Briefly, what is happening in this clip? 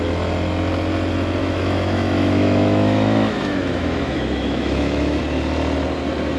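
Honda Monkey's single-cylinder four-stroke engine under way.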